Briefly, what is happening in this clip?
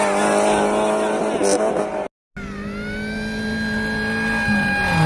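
Maruti Gypsy rally cars driven hard on a dirt track.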